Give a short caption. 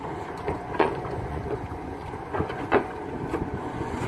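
KATO crawler excavator's diesel engine running under load as it scoops and dumps wet mud, with frequent knocks and thuds from the bucket and the mud.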